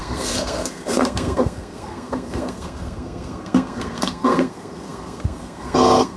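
Clicks and rattles of audio plugs, cables and a smartphone being handled at a breadboard amplifier. About five and a half seconds in comes a short, loud buzz from the loudspeaker as the hand is on the amplifier board.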